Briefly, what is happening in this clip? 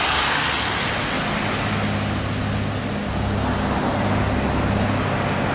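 Small twin-engine propeller planes passing low overhead on landing approach, their engine drone swelling and fading as each goes by, over surf and wind noise.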